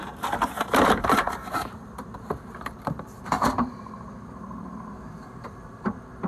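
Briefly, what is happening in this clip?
Plastic ice bucket of a refrigerator's ice maker clattering and knocking as it is handled and lifted out.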